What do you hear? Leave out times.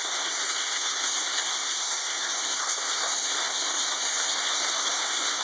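Thin waterfall falling from a rock overhang and splashing onto a stone ledge.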